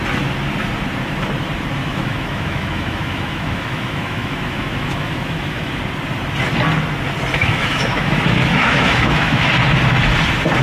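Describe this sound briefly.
A hydraulic excavator's diesel engine running steadily while it tears into an old wood-frame house.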